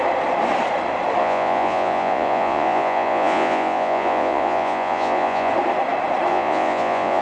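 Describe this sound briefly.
JR 201 series electric commuter train running along the line, heard from inside the driver's cab: a steady rolling rumble of wheels on rail, with a few faint clicks.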